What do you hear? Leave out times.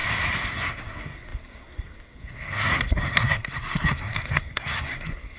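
Water splashing and sloshing around a drift boat on a river, in uneven swells.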